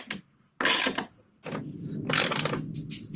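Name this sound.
ratchet wrench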